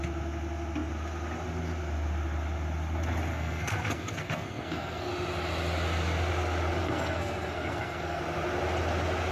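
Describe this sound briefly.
Huina radio-controlled toy excavator running, a steady low hum with whirring that swells and eases as the boom and bucket move, with a few sharp clicks scattered through.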